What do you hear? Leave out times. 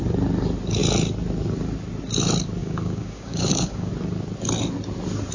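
Senior tortoiseshell cat purring close to the microphone.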